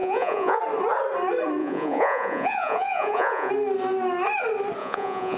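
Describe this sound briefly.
Several dogs howling in long, overlapping howls that glide up and down in pitch: howling dogs on a television, with the house dog watching it answering them.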